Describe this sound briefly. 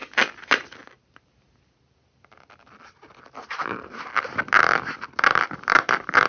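Hands rubbing and squeezing a filled latex balloon, the fingers scraping over the rubber in spells of rapid strokes with short pauses between them.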